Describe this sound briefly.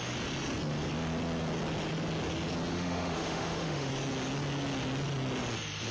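Quadcopter's electric motors and propellers droning loudly close to the onboard phone's microphone, the pitch dipping and shifting as the throttle changes.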